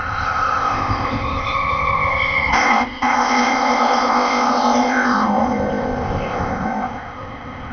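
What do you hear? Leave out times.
Approaching fire engine (a 2003 American LaFrance Eagle) running its wailing siren, which rises and falls slowly over traffic noise.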